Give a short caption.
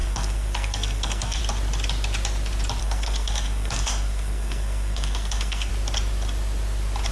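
Typing on a computer keyboard: key clicks in uneven bursts with short pauses between them, over a steady low hum.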